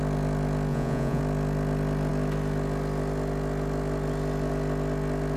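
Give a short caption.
Breville Barista Express Impress espresso machine's vibratory pump humming steadily as it pushes water through the coffee puck, mid-extraction of a double shot.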